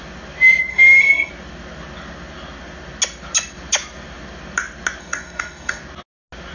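A person whistles one short note that rises slightly, then makes a string of sharp clicks: three, then five more in quick succession.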